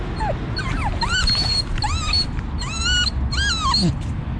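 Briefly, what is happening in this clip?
Staffordshire Bull Terrier whining.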